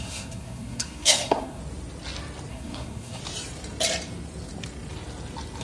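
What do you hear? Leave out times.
A steel spoon scooping soaked urad dal out of a steel bowl and tipping it into a steel mixer-grinder jar: irregular clinks and scrapes of metal on metal.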